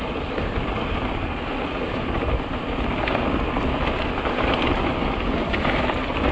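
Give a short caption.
Mountain bike ridden down a trail, heard from the rider's camera: a steady rush of wind and tyre noise, broken by sharp knocks and rattles as the bike goes over rough ground.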